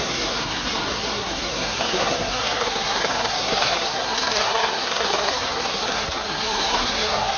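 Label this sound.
wind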